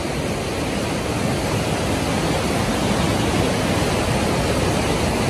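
Fast mountain river rushing over boulders in whitewater rapids: a steady, dense rush of water that grows slightly louder over the few seconds.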